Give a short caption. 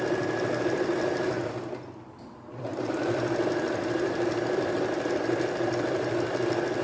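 Singer household electric sewing machine running steadily while zigzag stitching along a fabric edge.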